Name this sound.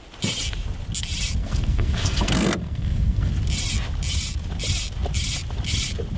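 fly line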